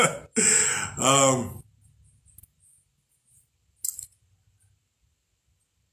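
A man speaking into a close microphone for about two seconds, then near silence broken by one short click about three and a half seconds in.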